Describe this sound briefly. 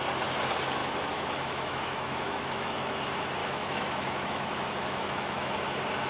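An engine running steadily with a low, even drone from heavy equipment.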